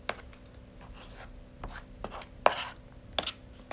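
A few light, irregular taps and clicks with brief rustles, the loudest a little past the middle, over a faint steady hum.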